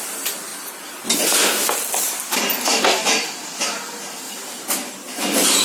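A lift's automatic sliding glass doors moving, with a rattling slide and several sharp clicks and knocks about one and a half seconds in. They slide again, and end with a soft thud, about five and a half seconds in.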